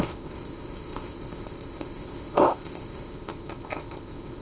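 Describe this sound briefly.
Scattered small clicks and ticks of a screwdriver and metal and plastic parts being handled as a CD changer's drive mechanism is unscrewed and freed from its housing.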